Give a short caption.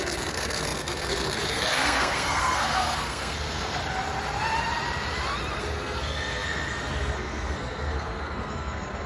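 Radio-controlled hydroplane racing boat's motor whining at high speed.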